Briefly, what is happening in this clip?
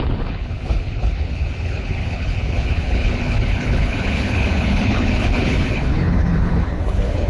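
Outdoor traffic sounds on a phone microphone, in three cuts. First a vehicle drives with a heavy road-and-wind rumble that grows louder with a steady hum.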